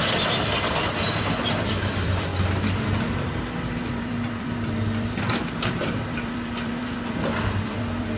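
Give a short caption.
Tracked excavator's diesel engine running steadily.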